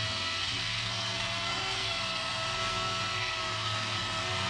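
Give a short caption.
Electric grinder fitted with a felt polishing wheel running steadily at constant speed while buffing a stainless steel exhaust pipe, with a steady high whine.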